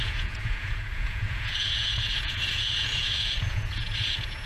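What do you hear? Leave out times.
Wind rumbling on an action camera's microphone, with skis hissing and scraping over packed snow on a downhill run.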